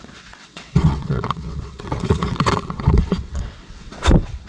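Handling noise: rustling, scraping and knocks as the camera is picked up and moved, with one sharp thump about four seconds in. A quiet first second comes before it.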